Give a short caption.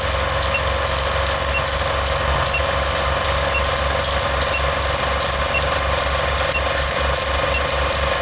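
Old-style film projector running: a steady mechanical rattle with crackling clicks and pops and a steady hum, growing slowly louder.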